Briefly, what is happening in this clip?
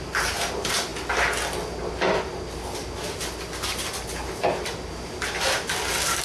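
Kitchen handling sounds while a plastic piping bag is filled: crinkly rustling of the bag and a few sharp knocks of utensils against a bowl or the counter.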